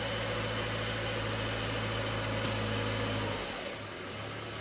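Subaru Forester's 2.5-litre flat-four engine idling steadily, with a low steady hum that dips and comes back quieter about three and a half seconds in.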